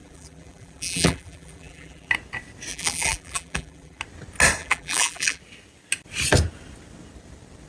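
Steel tweezers clicking and scraping against a phone's metal back housing while prying at the rear camera lens ring: scattered short clicks and scrapes, with one sharp click about four and a half seconds in.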